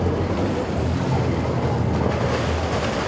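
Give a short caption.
Motorboat engine running with a low steady hum under the rush of water and wind along the hull.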